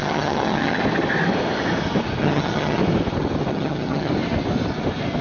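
Wind buffeting the microphone while riding at speed: a loud, steady rushing rumble with no clear motor pitch.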